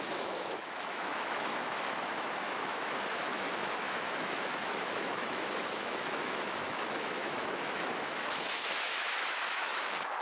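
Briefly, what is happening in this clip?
Steady rushing wind and road noise from a moving Scania G420 truck.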